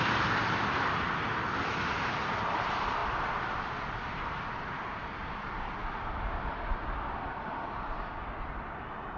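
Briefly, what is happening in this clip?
Street traffic: several cars pass one after another, each a swell of tyre and engine noise that rises and fades over a steady traffic hum.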